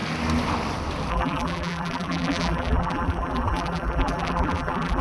Soundscapes > Urban
car sound 3
Car, passing, studded